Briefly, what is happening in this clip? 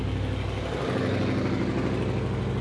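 A nearby engine running steadily at idle.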